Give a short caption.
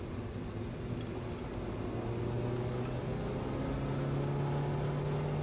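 Car engine and tyre noise heard from inside the cabin while driving.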